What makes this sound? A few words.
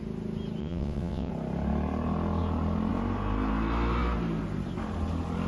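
vehicle engine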